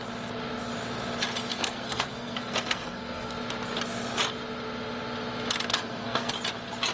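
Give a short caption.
John Deere 2038R compact tractor's three-cylinder diesel running steadily under backhoe work, while the ripper tooth tears at a stump. Frequent sharp cracks and snaps come through over the engine as solid, live roots rip and break.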